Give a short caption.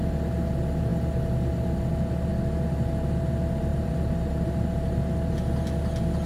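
Diesel engine of a Kubota SVL95 compact track loader running at a steady idle.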